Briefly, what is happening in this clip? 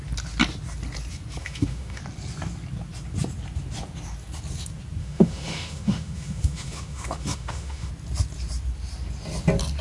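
Puppies suckling at their mother's teats: soft, irregular wet sucking and smacking clicks, a few of them louder.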